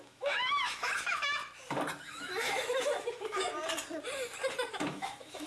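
Young children laughing and squealing in high, wavering voices, with lower giggling and chatter after the first couple of seconds.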